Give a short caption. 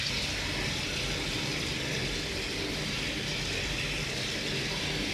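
Hot-spring water pouring steadily from a spout into an open-air bath, a continuous splashing rush.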